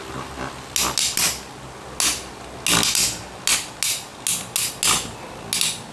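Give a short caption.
Two metal Beyblade tops, Big Bang Pegasis F:D and Flame Sagittario C145S, spinning in a plastic stadium with a faint whir, clacking sharply against each other and the stadium walls.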